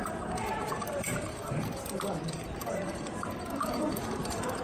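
Glass stirring rod clinking against a glass beaker while sugar is stirred into water: faint, scattered clinks, the sharpest about a second in, with a few more later.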